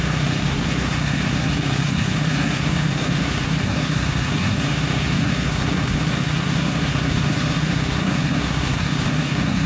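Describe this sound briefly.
Yamaha PowerStroke 3100 pressure washer's petrol engine running steadily.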